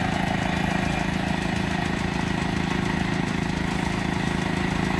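ATV engine idling steadily.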